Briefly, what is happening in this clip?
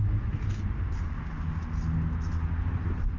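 A vehicle engine running with a steady low hum.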